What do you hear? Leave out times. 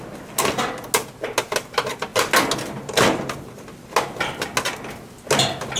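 Control knobs and parts being pulled and worked loose from a clothes dryer's control console: irregular sharp clicks and knocks of plastic and sheet metal.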